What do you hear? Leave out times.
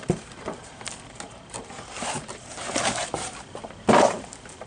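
Cardboard packaging being handled: a cardboard sheet and a boxed action figure are slid and lifted out of a shipping box, with short scrapes and rustles.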